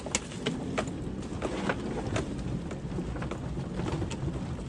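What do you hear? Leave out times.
A car driving over rough, uneven ground: a steady low rumble of engine and tyres, with many knocks and rattles as it bumps along.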